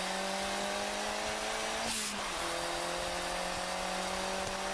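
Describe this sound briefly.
Turbocharged Mazda MX-5's four-cylinder engine at full load on track, heard from inside the cabin.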